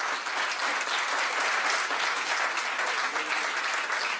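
Large seated audience applauding steadily.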